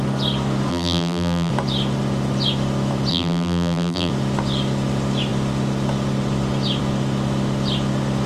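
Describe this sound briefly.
A steady mechanical hum, like a motor running.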